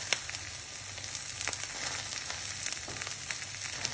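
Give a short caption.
Slices of common stinkhorn egg frying in butter in a stainless-steel pan, a steady high sizzle.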